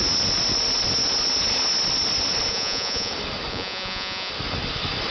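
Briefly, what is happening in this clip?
Rhaetian Railway train running through a tight curve: a loud steady rush of wheel and running noise, with a continuous high-pitched wheel squeal on top.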